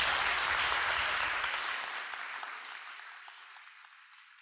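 Audience applauding at the end of a live recital, loudest at first and then gradually fading away until it cuts off near the end. Recorded on an old cassette tape.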